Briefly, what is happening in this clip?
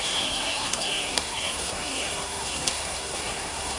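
A bird chirping over and over in short high calls against a steady outdoor background hiss.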